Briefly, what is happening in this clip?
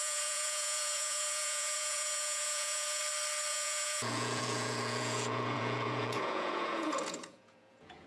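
Metal lathe turning a hardwood handle blank with a carbide cutting tool.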